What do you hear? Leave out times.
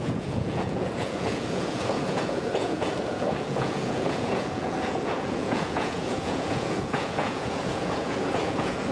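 Electric train accelerating.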